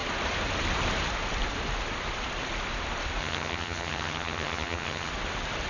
soundmap: mettmann/ nrw
kleine fussgängerbrücke über den lebhaften mühlenbach bevor er in den mühlenteich mündet - stereofield recording märz 07, mittags
project: social ambiences/ - in & outdoor nearfield recordings